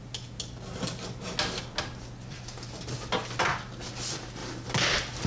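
Large cardboard shipping box being handled and pulled open: a run of scrapes, rustles and small knocks, with a louder crunch about five seconds in.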